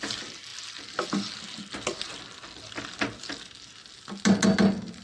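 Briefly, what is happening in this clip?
Beef shawarma with onion, tomato and pepper frying in a metal pan while being stirred: a steady sizzle with irregular scraping strokes.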